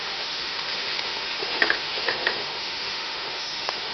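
A radio-controlled rock crawler's tyres and chassis crawling over loose stones and twigs, giving a few small clicks and knocks about two seconds in over a steady faint hiss.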